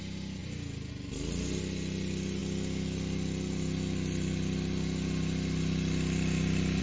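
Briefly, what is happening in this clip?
Riding lawn mower engine running steadily as the mower is driven around.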